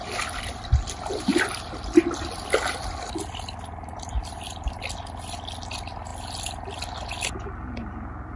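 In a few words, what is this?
water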